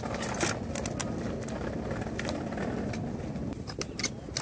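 Outdoor background with a low, steady rumble and several sharp clicks and knocks at irregular intervals.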